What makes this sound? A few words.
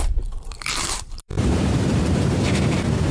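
eating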